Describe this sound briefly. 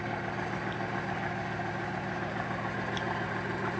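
Bugatti Vision GT concept car's engine idling steadily with an even, unchanging pulse.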